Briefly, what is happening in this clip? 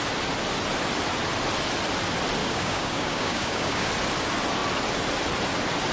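Fast-flowing muddy floodwater rushing past and over railings and embankment edges, a steady, unbroken wash of water noise.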